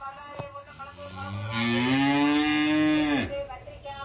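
One long, loud animal call lasting about two and a half seconds. It rises in pitch, holds, then drops sharply and cuts off.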